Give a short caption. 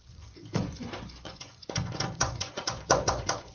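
Golden retriever licking a window pane.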